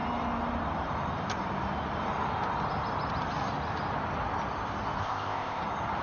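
Steady outdoor background noise: wind rumbling on the phone microphone mixed with distant road traffic, with one faint tick about a second in.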